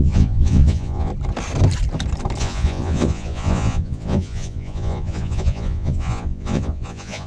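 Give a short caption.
Gusty wind buffeting the microphone, with waves washing against a small fishing boat on a rough sea; the level rises and falls unevenly with scattered knocks.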